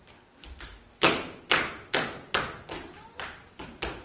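A run of about seven sharp, echoing hits, a little over two a second, starting about a second in; the first is the loudest and the rest fall off.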